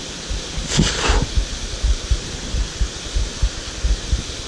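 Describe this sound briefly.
Steady hiss of a flowing river, under irregular low thumps on the microphone.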